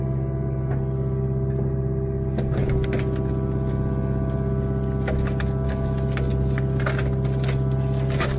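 Kubota KX057-4 mini excavator's diesel engine running steadily under load, with repeated snapping and cracking of brush and small trees from about two and a half seconds in as the bucket and thumb push through them.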